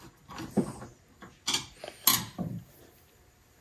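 A few light, separate clicks and knocks in the first three seconds from a hex driver and aluminium extrusion parts being handled while a corner screw is left just short of snug.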